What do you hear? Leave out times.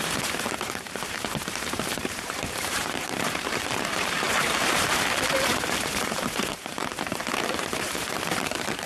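Heavy rain falling, a steady hiss with many sharp raindrop hits close to the microphone.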